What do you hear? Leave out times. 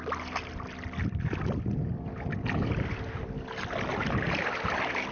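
Hooked rainbow trout thrashing and splashing at the surface of shallow water as it is played in toward a landing net.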